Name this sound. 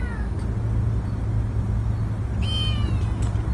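kitten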